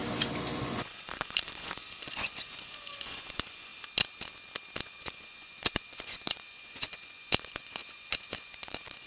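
Irregular sharp clicks and ticks of hands handling electrical wire, with the metal strands of the power cord's conductors rattling and snapping against each other as they are pulled apart and twisted.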